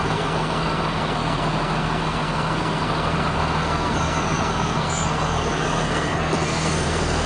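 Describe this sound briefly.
Blue Bird school bus diesel engines running steadily as buses pull in and stand.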